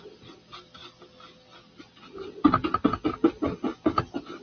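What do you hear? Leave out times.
Paintbrush scrubbing paint onto a cardboard box in quick back-and-forth strokes, in two busy bouts.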